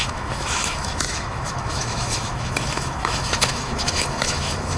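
Pickleball rally: a plastic pickleball is hit back and forth with paddles and bounces on the hard court, making a series of sharp pops about a second apart. The loudest pop comes near the end.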